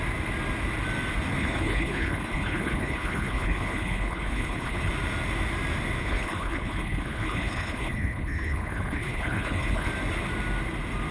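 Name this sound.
variometer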